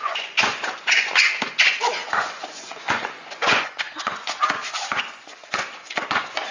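Basketball bouncing on asphalt as it is dribbled, in an irregular run of knocks mixed with sneaker footsteps on the pavement, with short voice sounds in between.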